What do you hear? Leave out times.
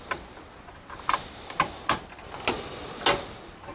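A few sharp plastic clicks and light knocks from cable connectors and drive cables being handled and plugged in inside an open desktop PC case.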